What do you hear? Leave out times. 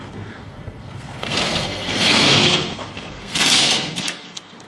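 Curtains being drawn open along their rail in two long scraping pulls.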